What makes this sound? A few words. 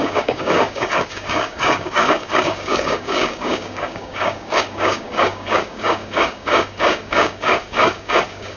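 sponge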